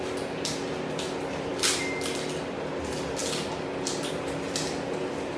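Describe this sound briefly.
Plastic candy-bar wrappers crinkling and rustling as they are handled and pulled from a cardboard snack box: short scattered crackles.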